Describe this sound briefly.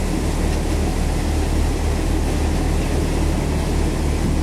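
Malwa tokari thresher running steadily under load while threshing, an even, loud mechanical din with a steady low hum and no pauses.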